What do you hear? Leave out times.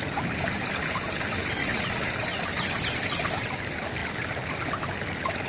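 Shallow, rocky creek flowing and trickling over stones and a riffle, a steady babble of running water.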